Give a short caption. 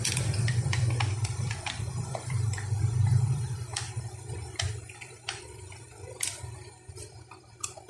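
Scattered sharp clicks and knocks of a Daisy Power Line 1200 CO2 pistol's parts being handled and worked loose by hand during disassembly.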